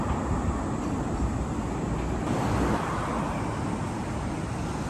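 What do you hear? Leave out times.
Chiba Urban Monorail suspended train passing overhead, giving a loud, steady running noise from its rubber tyres rolling inside the box-girder track beam above.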